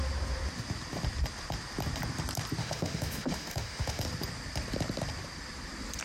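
Blueberries tipped from a plastic tub dropping into a titanium mug: an irregular run of small knocks and taps that goes on for several seconds.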